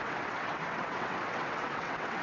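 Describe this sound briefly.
Large crowd applauding, a dense, steady clapping that holds at one level throughout.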